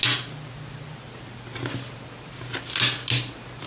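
Three sharp clicks or taps from hands handling planner stickers and paper close to the microphone: one just after the start, then two close together about three seconds in, with quiet between.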